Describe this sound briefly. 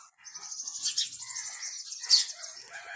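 A domestic chicken calling, with small birds chirping high over it.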